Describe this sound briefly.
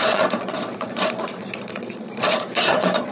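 Hand work on metal parts: irregular clinks, light knocks and scraping or rubbing strokes.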